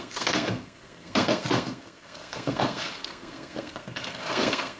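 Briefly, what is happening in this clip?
Large cardboard box being opened by hand.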